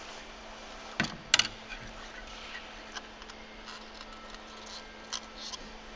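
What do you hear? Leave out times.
Small metal model parts clinking and clicking as they are handled.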